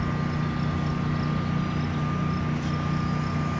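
Steady low hum of a vehicle engine running, with a faint steady high whine over it and no distinct events.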